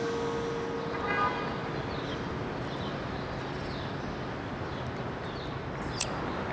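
City street ambience: a steady hum of traffic with small birds chirping now and then, a short horn-like tone about a second in, and a single sharp click about two-thirds of the way through.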